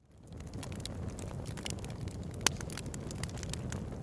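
Fire crackling: a low rumble with scattered sharp pops and snaps. It fades in over the first half-second, and one pop about two and a half seconds in is louder than the rest.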